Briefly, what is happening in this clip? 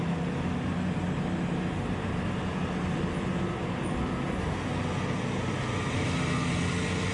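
Diesel engine of a Liebherr front-shovel mining excavator running steadily under load as it digs and lifts its bucket.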